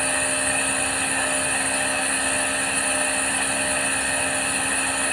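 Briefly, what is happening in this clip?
Compressor of a jet nebulizer running, a steady, even hum with hiss.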